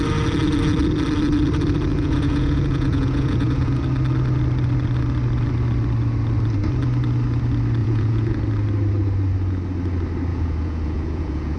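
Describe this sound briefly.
Yamaha R6 inline-four engine heard from onboard.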